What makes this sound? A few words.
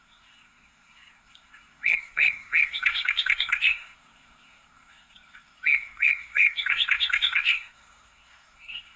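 sparrow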